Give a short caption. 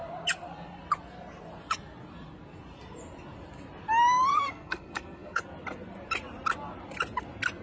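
Infant macaque crying.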